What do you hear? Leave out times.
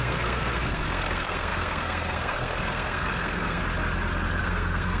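A motor vehicle's engine running steadily, with a low, even hum.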